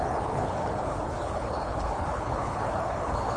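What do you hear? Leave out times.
Garden ambience: a steady low background rumble, with faint brief bird chirps scattered through it.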